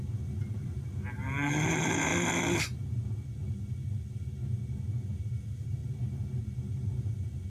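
A drawn-out vocal groan, wavering in pitch, starting about one and a half seconds in and cutting off abruptly after about a second and a half, over a steady low hum.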